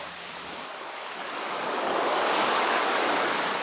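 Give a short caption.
Small waves breaking and washing up a shingle beach.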